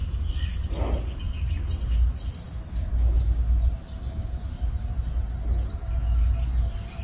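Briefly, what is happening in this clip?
Swamp ambience: high chirping and buzzing of birds and insects over a low, uneven rumble.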